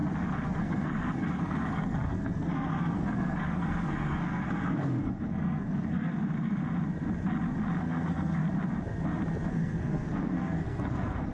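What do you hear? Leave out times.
Motorcycle running steadily at road speed, its engine drone mixed with wind rushing over the microphone.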